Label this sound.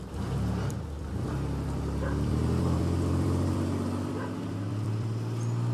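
car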